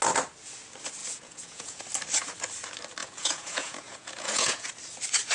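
Cardboard CPU retail box being handled and its factory seal broken open: scattered clicks, scrapes and crinkles of card and paper, with a sharp knock about four and a half seconds in.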